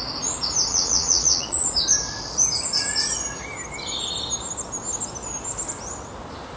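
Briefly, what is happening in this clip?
Small birds singing.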